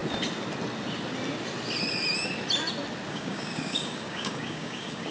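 Birds calling over a steady background hiss: a clear whistled note about one and a half seconds in, another a second later, and a quick run of about five short repeated chirps near the end.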